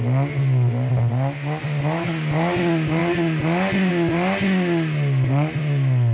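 Honda Civic EK3's four-cylinder engine revved in quick repeated blips through an aftermarket exhaust with a large chrome tip, heard right at the tailpipe. Near the end the revs fall away to a low idle.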